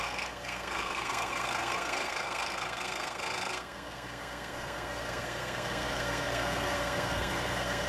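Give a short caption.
Wood lathe running steadily, spinning a wooden pen blank on its mandrel.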